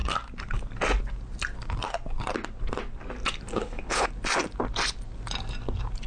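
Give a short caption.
Cooked shrimp shells crunching and cracking as they are broken apart by hand and bitten, with chewing.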